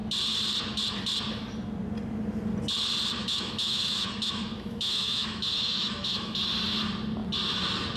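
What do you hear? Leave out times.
Morse code tones over a ship's public-address loudspeaker, sending the Titanic's CQD distress call, her call sign and her position: a high beeping tone keyed on and off in long dashes and short dots, over a steady low hum.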